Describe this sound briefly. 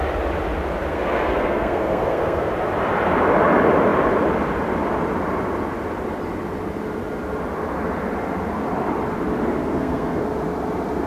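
Jet engines of an Airbus A320-family airliner at takeoff thrust through the takeoff roll and climb-out.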